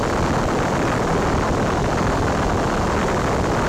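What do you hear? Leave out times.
Loud, steady drone of a Cessna 172's piston engine and propeller in flight, heard from inside the cabin.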